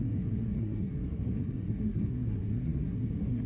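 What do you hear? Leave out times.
Steady cabin noise of a jet airliner in flight, heard from inside the passenger cabin: a deep, even rush of engine and airflow with a faint steady hum.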